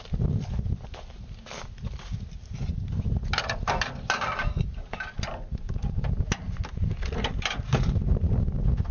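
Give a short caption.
Footsteps crunching through snow and dead leaves.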